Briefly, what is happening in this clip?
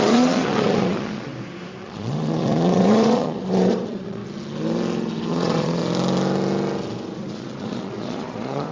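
Drift cars sliding past one after another on a wet track, their engines revving up and down through each slide with tyre noise.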